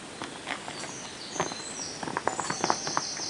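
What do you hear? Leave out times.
Deerhound-lurcher puppies playing: paws scrabbling and pattering on a mat.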